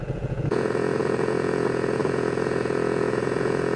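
Ducati 1299 Panigale's L-twin idling at a standstill, a steady low rumble. About a second in, a steady hiss with a constant whir joins it and holds.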